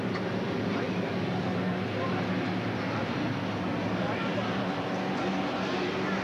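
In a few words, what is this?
race car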